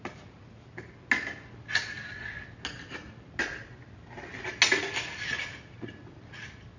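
Fencing blades clashing and scraping against each other: an irregular series of about ten sharp metallic clicks, most with a short ring. The loudest clash comes a little after four and a half seconds in.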